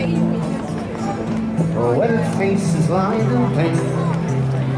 Grafton Street, Dublin, Ireland - A walk up Grafton Street
This recording was made walking up Grafton Street in Dublin. This a pedestrian street, usually quite busy as it is also a main shopping street. There is always lots of activity and especially buskers.
Recording was made with a Zoom H4N.